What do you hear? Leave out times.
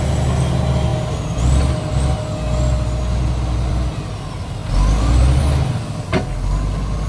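Heavy diesel engine of a Sany SY215C hydraulic excavator running and pulling harder and easing off in turn as its bucket digs mud.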